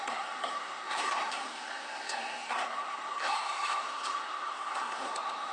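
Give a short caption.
Puffed rice cake machine running.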